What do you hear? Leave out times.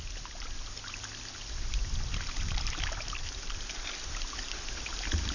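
Water splashing and trickling, with many small sharp splashes over a heavy, uneven low rumble.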